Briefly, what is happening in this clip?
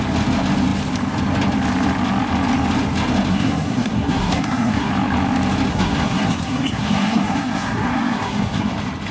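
Small drum concrete mixer running steadily: a motor and gear hum with the rumble of the mix churning in the turning drum.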